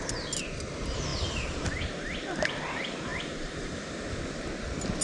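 Birds calling: a scatter of short notes that slide downward in pitch over a steady outdoor background, with a few light clicks near the end.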